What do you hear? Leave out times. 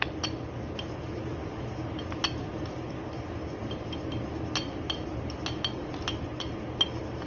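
Irregular light clicks and taps of a clown marionette's limbs knocking against a hard painted prop as it is danced.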